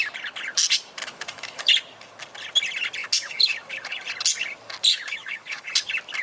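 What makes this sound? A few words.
budgerigar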